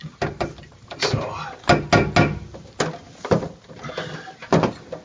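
Handling noise under a kitchen sink cabinet: a run of sharp knocks, clicks and rustles as a hose is wrapped around the pipes and fitted in place.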